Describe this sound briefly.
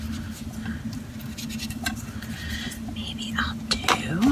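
Crafting handling sounds on a desk: paper rustling and scraping, with sharp clicks and clinks of small metal fasteners in a plastic tub and of stacked metal tins, in irregular bursts.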